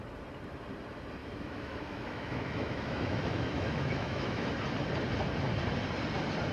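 KiwiRail diesel-hauled container freight train approaching and rolling past: a steady rumble of locomotive and wagons with a low hum, growing louder about two and a half seconds in and then holding.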